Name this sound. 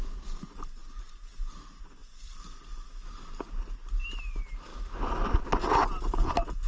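leaves rustling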